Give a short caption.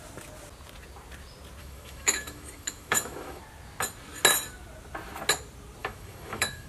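Kitchenware being handled.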